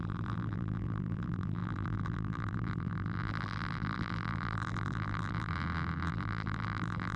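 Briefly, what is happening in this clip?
Light aircraft's piston engine and propeller droning steadily in cruise, heard inside the cockpit.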